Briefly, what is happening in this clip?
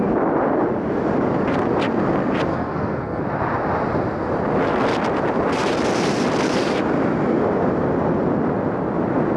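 Airflow rushing over the camera microphone during a fast speedwing flight: a steady, even rush of wind noise.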